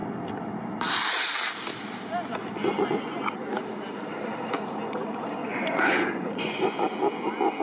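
Quest Antari model rocket lifting off on an A8-3 black-powder motor: a sudden loud rushing hiss about half a second in that lasts under a second while the motor burns, then fades.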